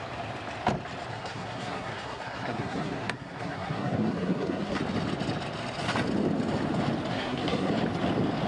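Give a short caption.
Douglas C-47A Skytrain (DC-3)'s two Pratt & Whitney R-1830 Twin Wasp radial engines running as the aircraft taxis: a steady rushing drone that grows louder.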